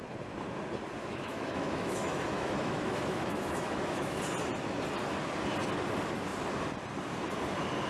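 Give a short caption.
Vienna U-Bahn metro train running on open track as it comes out of the tunnel and passes close by, a steady rail rumble with a high steady whine while the cars go past.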